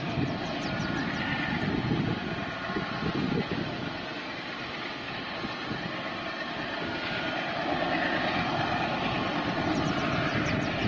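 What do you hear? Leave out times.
Twin ALCO WDG3A diesel-electric locomotives hauling a container train, their engines running with a steady drone that grows louder as they approach.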